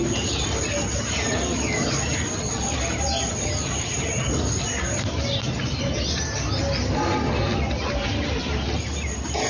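A high, steady insect trill, stopping about four and a half seconds in and starting again near the end, with scattered bird chirps behind it and one sharp click in the middle.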